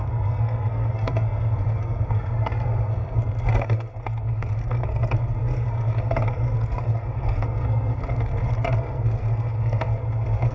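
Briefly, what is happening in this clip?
Bicycle rolling over a brick-paved street, heard through a seat-post-mounted action camera: a steady low rumble with frequent small irregular clacks and rattles from the pavers and the mount.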